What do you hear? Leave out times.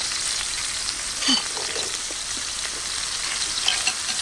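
Beef slices and onion sizzling in a stainless steel pan on a portable butane gas stove: a steady high hiss with faint crackles.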